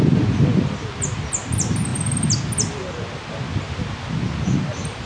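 Caged saffron finch (Argentine jilguero) singing a short phrase of high, thin notes, a few quick downward sweeps and a rapid trill, about a second in, with a few faint notes near the end. A low, uneven background rumble runs underneath.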